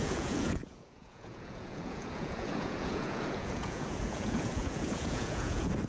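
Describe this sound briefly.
Water rushing over a concrete spillway, mixed with wind buffeting the microphone.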